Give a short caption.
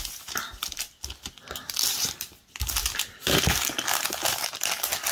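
Thin clear plastic bag crinkling and rustling in the hands, in irregular bursts, as a clear plastic sprue is slid out of it.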